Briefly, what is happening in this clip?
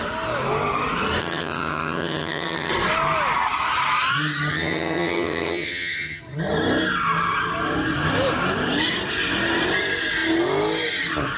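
Dodge Charger's V8 revving up and down again and again while the car spins donuts, its rear tyres squealing continuously.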